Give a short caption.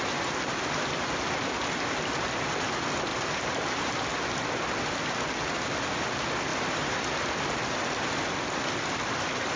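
Steady rain falling on garden foliage and wet ground, an even, unbroken hiss with faint scattered drop ticks.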